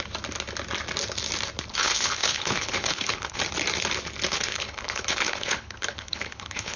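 Clear plastic packaging bag crinkling and crackling as hands handle it and pull at its opening.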